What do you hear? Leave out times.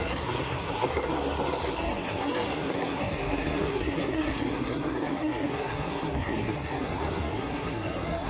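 A JR West 103 series electric train approaches and passes at speed without stopping.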